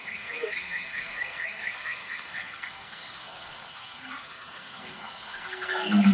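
Outdoor nature ambience: a rapid trill of short repeated chirps for the first couple of seconds over a steady high, thin insect-like hum. Near the end a louder low sound comes in, with another chirping trill.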